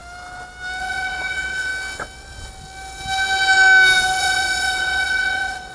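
Small RC plane's 1106 brushless motor and propeller in flight: a steady high-pitched whine that grows louder about three and a half seconds in as the plane passes close overhead, then fades.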